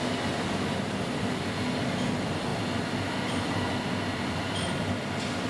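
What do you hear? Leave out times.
M Pumps T ECO MAG M magnetic-drive centrifugal pump and its electric motor running under test, circulating hot thermal oil: a steady, loud mechanical hum and rush. A couple of faint whistling tones glide in pitch.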